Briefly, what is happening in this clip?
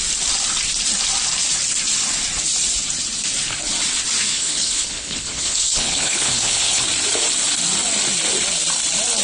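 Water spraying onto a tractor as it is washed.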